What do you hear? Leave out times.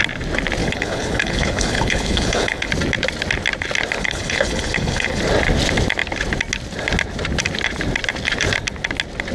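Mountain bike ridden fast down a dirt trail: tyres on dirt, with constant rapid clicking and rattling from the bike, and wind rumble.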